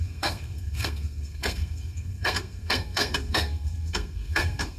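About a dozen sharp, irregular clicks and knocks over a low steady rumble.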